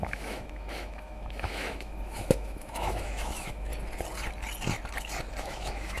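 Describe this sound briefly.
Close-up biting and chewing of a block of slushy ice frozen in a water bottle: irregular sharp crunches and crackles as the ice breaks between the teeth.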